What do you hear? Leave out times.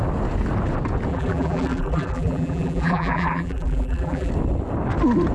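Wind buffeting the helmet or chest camera's microphone and a mountain bike's tyres rumbling over a packed-dirt trail on a fast descent, with the bike's frame and chain rattling over bumps.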